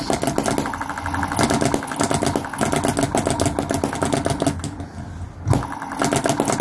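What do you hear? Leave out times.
A small model hit-and-miss petrol engine runs with a fast, light mechanical clatter, broken by irregular sharper cracks. It is struggling to run properly.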